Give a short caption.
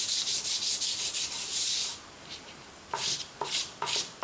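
Fingers and hand rubbing chalk pastel into paper.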